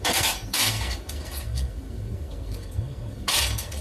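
Metal clanking against a steel workbench during the teardown of an automatic transmission: three sharp clanks, two close together in the first second and a third about three and a half seconds in.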